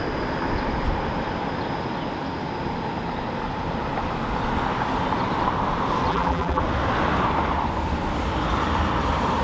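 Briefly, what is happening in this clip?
Bombardier Flexity Outlook streetcar running along the street amid road traffic, its wheels and running gear giving a steady rumble.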